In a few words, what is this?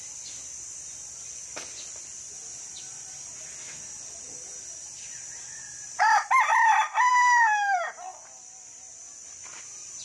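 rooster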